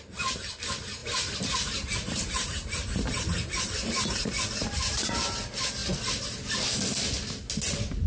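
Hacksaw cutting through a steel reinforcing rod, rasping back and forth at about three strokes a second.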